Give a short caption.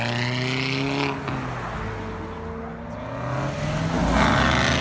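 Cars accelerating away. First a lowered Volkswagen Golf hatchback pulls off.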